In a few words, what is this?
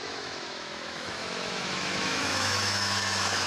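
paramotor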